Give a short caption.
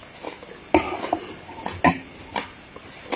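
A metal spoon clicks against a bowl of soaked garri a few times, two of the clicks ringing briefly.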